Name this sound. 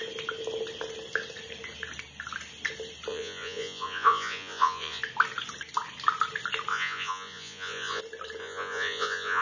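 water tap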